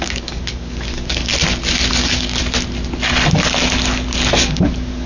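Plastic and bubble-wrap packaging crinkling and rustling as it is handled, with soft crackles and a couple of light bumps near the end.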